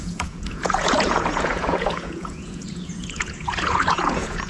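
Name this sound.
paddle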